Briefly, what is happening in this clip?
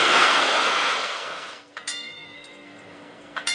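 Passing trains at speed: a loud rush of wheels on rail with a few steady tones, a brief dip.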